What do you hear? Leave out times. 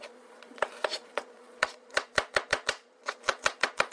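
Kitchen knife dicing a red bell pepper on a cutting board: sharp knocks of the blade hitting the board.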